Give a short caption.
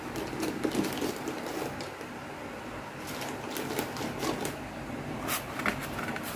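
Rustling and light knocks of packaging being handled: a plastic-wrapped bathroom scale is lifted out of its cardboard box.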